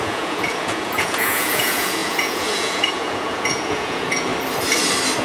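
Indian Railways passenger coaches rolling past on a curve: a steady rumble of wheels on rail, with frequent short high-pitched squeals and clinks from the wheels and clattering over the rail joints.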